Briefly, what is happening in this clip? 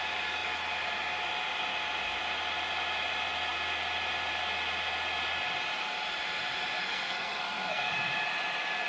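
CNC router machinery running.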